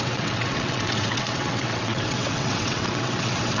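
Barbecue grill sizzling and crackling as chicken fat drips onto the heat, with small scattered pops over a low steady hum.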